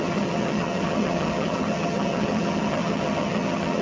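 Room tone: a steady low hum over a faint hiss, with no distinct events.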